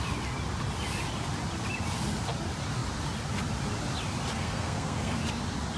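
Steady low rumble of wind buffeting the phone's microphone, with small birds chirping faintly now and then.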